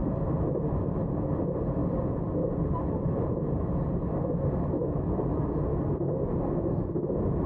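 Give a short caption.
Running sound of a JR 681 series electric multiple unit, Toshiba GTO-VVVF controlled, heard from inside motor car KuMoHa 681-505: a dense, even rumble of wheels and running gear as the train moves at a steady pace.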